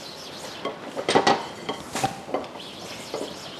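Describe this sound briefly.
Blue air-line tubing being pulled through a roller tubing straightener clamped to a metal table: scattered clicks and light knocks.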